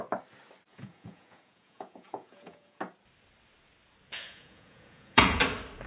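Several light knocks and taps, then near the end a cat jumps past, a louder thump with a brief scuffle as it lands.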